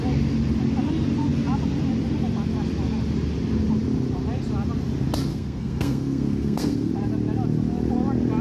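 Sharp slaps of strikes landing on focus mitts: three in quick succession a little past halfway, and a fourth near the end, over a continuous low background.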